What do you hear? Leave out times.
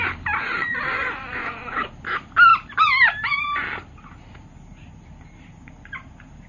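Chihuahua puppies yipping and whining in short high calls.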